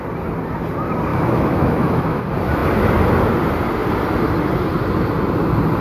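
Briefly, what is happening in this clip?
Steady rushing noise of sea surf mixed with wind blowing on the microphone.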